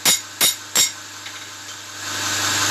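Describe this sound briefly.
Electric belt grinder running while a forged steel spear blade is ground against its belt.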